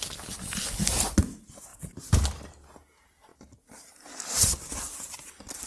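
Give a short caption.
Cardboard box and its plastic and paper packing being handled, torn and crinkled as a part is unpacked by hand: a run of irregular rustling bursts.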